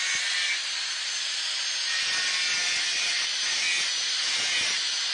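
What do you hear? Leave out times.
Electric angle grinder running with a steady high whine, its disc grinding the tip of a metal sprayer nozzle.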